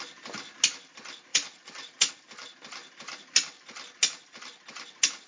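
Replica of Henry Ford's 1893 first engine, a small single-cylinder gasoline engine, running and puttering: sharp ticks roughly every two-thirds of a second, not quite even, with lighter clicks between them.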